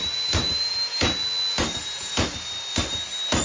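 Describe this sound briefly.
Bissell Easy Vac corded stick vacuum's motor switched on and running with a high whine.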